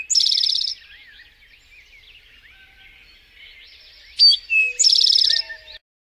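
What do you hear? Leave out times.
Birdsong.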